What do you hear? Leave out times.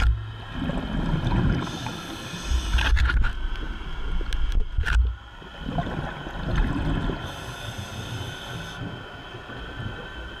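Underwater recording.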